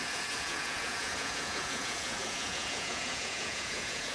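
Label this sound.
steam train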